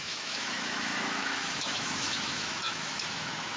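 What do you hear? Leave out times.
Noodles stir-frying in a large steel wok over a gas burner: a steady sizzle and hiss that swells in several surges as the food is tossed. A metal spatula clinks against the wok now and then.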